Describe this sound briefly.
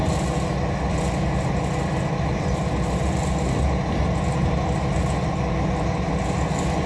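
Transport truck's engine idling steadily with a low, even rumble.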